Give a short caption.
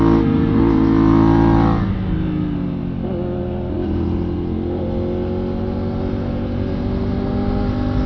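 Sport motorcycle engine pulling hard with wind noise over the microphone.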